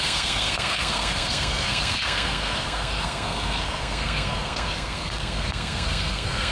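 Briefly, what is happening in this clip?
Burning house timbers crackling and hissing, with scattered sharp pops.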